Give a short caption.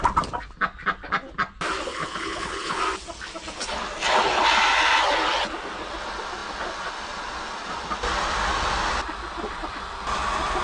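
Chickens clucking and stirring.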